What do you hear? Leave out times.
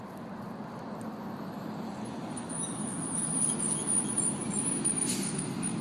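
School bus approaching, its engine and tyre noise growing steadily louder.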